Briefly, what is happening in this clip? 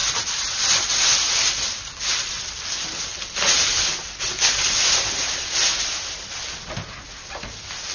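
Thin plastic bag crinkling and rustling in irregular surges as a vacuum cleaner is pulled out of it and the wrapping is stripped away.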